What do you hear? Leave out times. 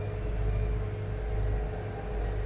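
Cruise boat under way on a river: a steady low engine rumble with a faint even hum.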